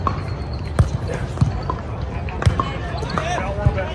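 A volleyball being struck by hands and forearms during a rally: several sharp hits a second or so apart, the loudest about a second in.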